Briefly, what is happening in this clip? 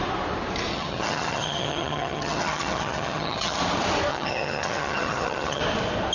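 Badminton rally on an indoor gym court: repeated sharp racket hits on the shuttlecock and short squeaks of court shoes on the wooden floor, echoing in the large hall, with voices chattering in the background.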